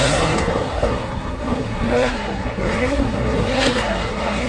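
Off-road vehicle engine revving up and down several times, its pitch rising and falling repeatedly as the throttle is worked through the jumps.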